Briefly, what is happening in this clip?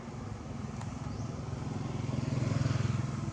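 A motor vehicle engine running and passing.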